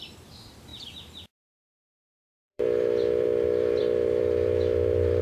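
A microwave oven running: a steady electrical hum starts suddenly about halfway through, after a second of dead silence. Faint high chirps come through before and during the hum.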